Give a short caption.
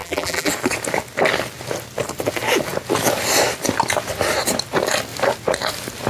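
A person biting, chewing and crunching fried street snacks such as pakoras and Mughlai paratha: a steady run of short crisp crunches.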